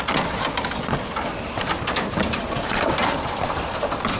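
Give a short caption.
Footsteps on the deck of a suspension bridge: irregular knocks and clatter as people walk across.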